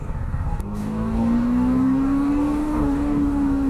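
BMW G 310 R's single-cylinder engine on its stock exhaust, pulling under acceleration: from about a second in the engine note climbs steadily for about two seconds, then holds, over road and wind noise.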